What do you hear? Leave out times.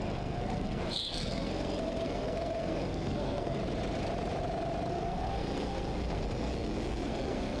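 Go-kart engine heard from onboard, loud and close.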